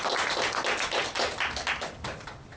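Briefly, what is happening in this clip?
Hand clapping from a small group of people, with the separate claps distinct.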